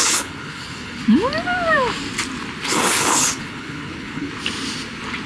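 A person slurping jjajangmyeon noodles off chopsticks in two short slurps, one at the start and one about two and a half seconds in. Between them is a short hum of pleasure that rises and then falls.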